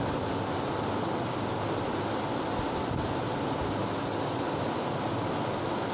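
Steady classroom room noise, an even hiss with a faint steady tone in it, and one faint short tap about three seconds in.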